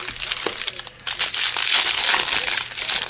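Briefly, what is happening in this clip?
2019 Panini Prizm baseball cards being handled and sorted into stacks.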